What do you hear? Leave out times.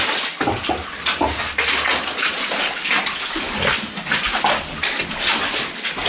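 People wading through shallow water in a mine tunnel: a steady, irregular run of splashing footsteps.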